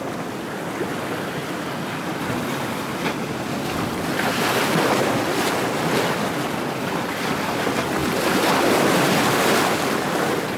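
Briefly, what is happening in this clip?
Ocean surf: a steady wash of waves, swelling into louder breaking waves several times, with some wind.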